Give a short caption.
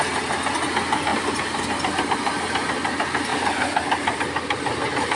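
Heavy diesel engine of earthmoving machinery running steadily with a dense mechanical rattle.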